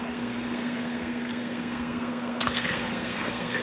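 Handheld phone being carried: faint handling noise over a steady low hum, with one sharp click about two and a half seconds in.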